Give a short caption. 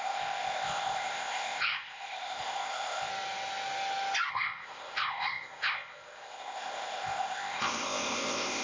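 A hand-held hair dryer blowing steadily while a small dog barks at it repeatedly.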